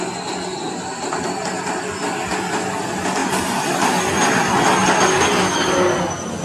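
Ashok Leyland diesel bus driving past close by, its engine and tyre noise swelling to a peak about four to five seconds in and then easing, with a thin high whine slowly falling in pitch.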